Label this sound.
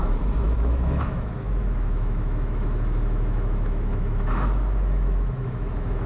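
tractor engine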